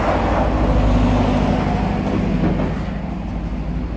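A motor vehicle driving past: low engine rumble and road noise that swell to a peak about half a second in and then slowly fade. A single knock comes near the end.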